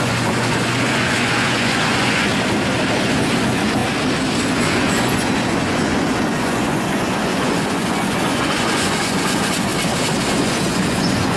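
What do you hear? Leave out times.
Close pass of a multi-unit CSX EMD diesel locomotive lashup: the engines run loudly.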